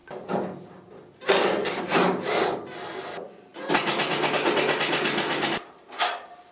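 Ratchet wrench clicking fast and evenly for about two seconds near the middle, with a few short knocks and scrapes of tools on metal before and after.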